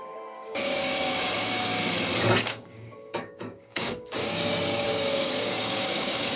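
Electric drill boring holes through aluminium angle. It makes two steady runs, about half a second in and again from about halfway, with a short burst between them.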